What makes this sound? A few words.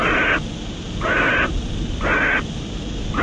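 barn owl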